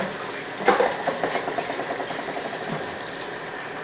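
Red snapper frying in oil in a pan, a steady crackling sizzle, with one sharp knock about a second in.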